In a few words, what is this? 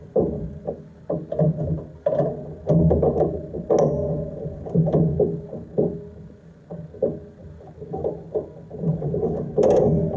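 mechanism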